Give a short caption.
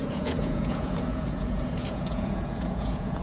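A person eating, with a few scattered small clicks and crackles over a steady low rumble.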